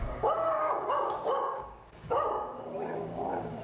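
A dog barking at someone arriving: two runs of short barks, the first starting about half a second in, the second just past the middle.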